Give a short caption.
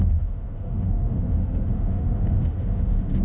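Road and tyre noise inside the cabin of a Tesla Model X at highway speed, a steady low drone with no engine sound from the electric car, easing briefly a few times.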